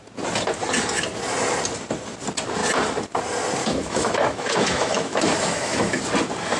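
Irregular plastic clicks and knocks of a circuit breaker being worked loose and pulled from a breaker panel, with a louder click about three seconds in.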